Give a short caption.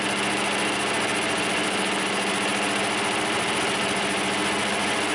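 Metal lathe running under a cut, its turning tool cutting a steel workpiece with flood coolant. A steady hum at several fixed pitches sits over an even hiss.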